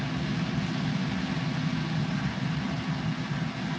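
A steady mechanical drone with a strong low hum, picked up by a participant's open microphone on a video call; it cuts off near the end.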